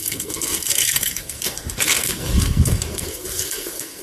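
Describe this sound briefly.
An African elephant pulling and ripping up dry grass with its trunk while feeding: irregular short bursts of tearing and rustling.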